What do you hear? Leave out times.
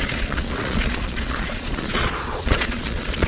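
Steel hardtail mountain bike descending a rough, wet trail: tyres rolling over rocks and roots with constant rattling and sharp knocks from the bike, and wind rumbling on the microphone.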